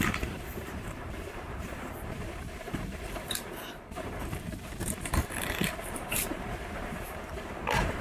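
Cardboard packaging of a phone charger being handled and folded by hand: scattered rustles and light clicks of the paperboard, with a sharper knock near the end.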